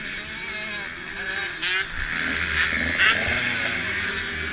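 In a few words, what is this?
dirt bike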